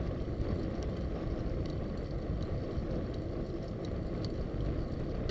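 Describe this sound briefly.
Wind rushing over an action camera's microphone and tyre rumble from a bicycle riding on a paved street.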